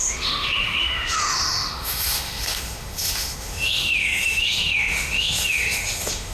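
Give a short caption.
Several songbirds singing, short chirping phrases repeated one after another throughout.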